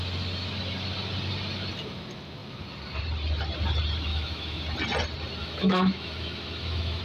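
Hino truck's diesel engine droning steadily under way, heard from inside the cab, dropping off briefly about two and a half seconds in. A short, loud horn blast sounds about five and a half seconds in.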